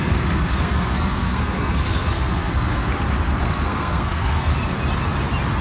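Wind buffeting the microphone in a steady, uneven low rumble, over a faint hiss from a burning hand-held coloured smoke flare.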